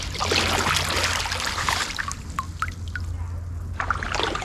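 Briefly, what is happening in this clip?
Kayak paddle strokes in calm water, about three of them, each a splash with water trickling and dripping off the blade, over a steady low rumble.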